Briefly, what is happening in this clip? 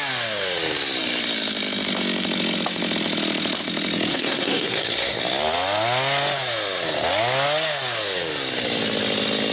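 Two-stroke chainsaw felling a small tree, cutting through the trunk near the base.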